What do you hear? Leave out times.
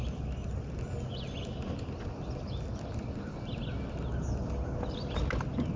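Birds chirping in short repeated calls over a low steady hum.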